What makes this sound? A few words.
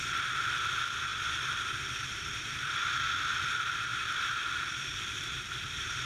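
wind noise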